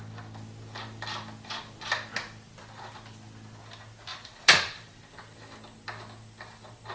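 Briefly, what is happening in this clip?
Irregular small metallic clicks and taps as a motorcycle fork cap is handled and threaded by hand onto the top of the fork tube.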